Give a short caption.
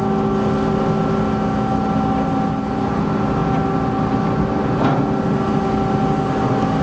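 Ferry machinery running with a steady drone of several held tones, heard on the open car deck, while vehicles drive aboard over the loading ramp, with a few sharp clunks.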